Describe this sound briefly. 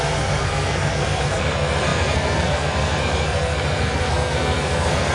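Steady drone of heavy construction machinery running at a crane lift, with a low engine hum under a broad noise.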